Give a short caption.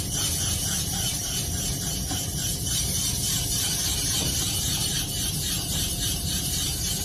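Whetstone rubbed back and forth along the bevel of a drawknife's steel blade while sharpening it freehand, a steady run of quick gritty strokes.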